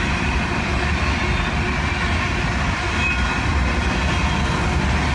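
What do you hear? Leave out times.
Empty open-top coal cars of a freight train rolling past, a steady noise of wheels on the rails.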